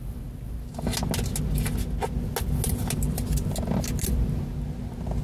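Plastic containers being handled: a dense run of sharp clicks and crackles for about three seconds, starting about half a second in, then stopping.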